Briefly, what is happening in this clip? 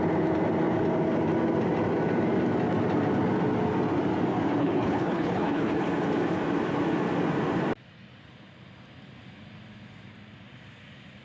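A 620 hp Case IH Steiger Quadtrac's diesel engine is heard from inside the cab, working under heavy load as it pulls a nine-shank ripper through very hard, dry ground. It is a loud, steady drone with a slight rise and fall in pitch.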